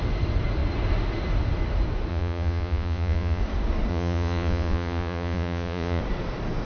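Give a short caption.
The four Pratt & Whitney F117 turbofans of a Boeing C-17 Globemaster III at takeoff power, a steady low jet rumble through the takeoff roll and liftoff.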